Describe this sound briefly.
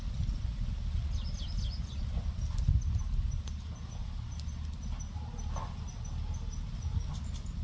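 Low wind rumble on the microphone, with a small stick fire crackling now and then.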